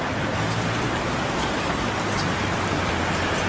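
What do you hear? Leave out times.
Steady rain falling, with many separate drops heard pattering.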